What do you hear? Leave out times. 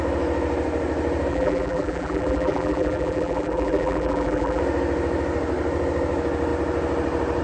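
Honda Hornet 600 motorcycle's inline-four engine running steadily at low revs, with no revving up or down, as the bike is ridden slowly through a cone course.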